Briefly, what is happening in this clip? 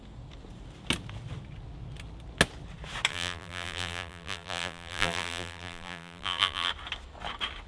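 Camping gear being packed by hand: the metal frame of a folding camp bed clicking and clattering as it is collapsed, with rustling and scraping of fabric and bags in between.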